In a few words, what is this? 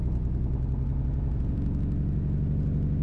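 car engine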